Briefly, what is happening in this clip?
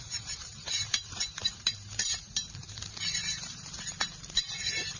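Metal spatula repeatedly scraping and tapping on a flat iron tawa while stirring and chopping scrambled egg and onion, with frying egg sizzling underneath.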